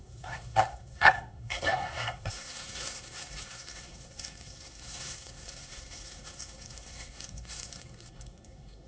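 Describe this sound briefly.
Kitchen food-prep handling sounds: scattered light clicks and knocks.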